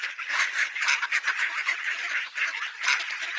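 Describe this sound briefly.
A flock of ducks calling and chattering, a steady dense babble of many overlapping quacks that runs on without a break.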